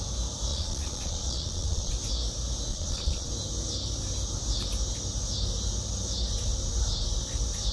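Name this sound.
insects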